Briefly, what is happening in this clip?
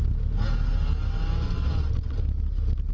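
Derby car engine running hard inside the cabin, its pitch rising and falling as it revs up and down, over a heavy low rumble. Loose parts clatter, with several sharp knocks along the way.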